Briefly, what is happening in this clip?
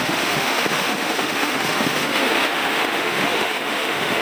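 Heavy rain pouring steadily, a dense unbroken hiss of falling drops.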